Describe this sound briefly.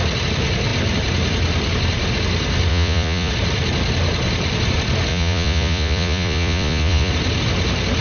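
Tractor engine and a PTO-driven Allis-Chalmers All-Crop 60 pull-type combine running together while harvesting soybeans: one steady, unbroken machine sound with a strong low hum.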